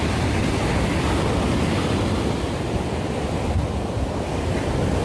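Surf washing steadily onto a sandy beach, with wind buffeting the microphone.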